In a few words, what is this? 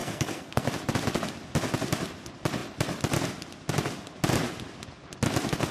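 fireworks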